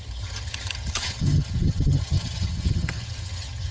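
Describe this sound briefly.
Footsteps and dry sorghum and corn stalks brushing and crackling against a person pushing through a field. It comes in stretches, with bursts of low rumble on the microphone and a few sharp snaps.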